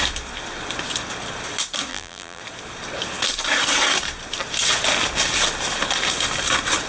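Cardboard shipping box being torn open by hand. A couple of sharp snaps as tape and flaps give way, then a run of small crackles and rustles of cardboard and tape.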